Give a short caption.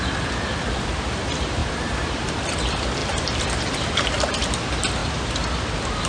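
German Shepherd lapping water from a birdbath: a run of small, irregular splashes and drips.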